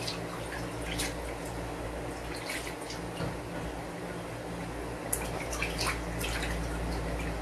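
Water dripping and splashing in a plastic basin as a bedridden patient's foot is washed by hand, in short, irregular splashes over a steady low hum.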